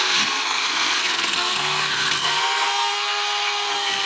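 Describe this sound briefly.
Handheld electric power tools with sanding discs running against carved wood. The motor whine sags and recovers in pitch again and again as the discs are pressed into the wood.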